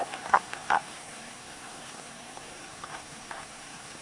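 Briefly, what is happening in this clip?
Frogs croaking.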